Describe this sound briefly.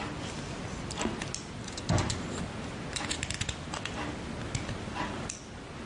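Small hard plastic parts of a plastic-generation Beyblade clicking and snapping as they are handled and fitted together by hand, in scattered irregular clicks over a steady hiss.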